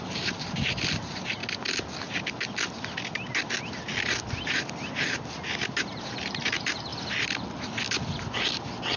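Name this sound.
knife on wood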